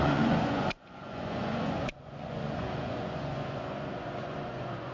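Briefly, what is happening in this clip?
Four-wheel-drive vehicles driving off-road on a dirt track, engines running in low gear. In the first part one vehicle gets louder as it approaches.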